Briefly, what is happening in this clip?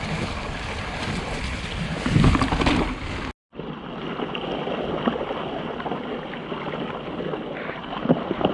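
Wind buffeting the microphone of a mountain bike's camera while riding, with tyre rush on wet ground.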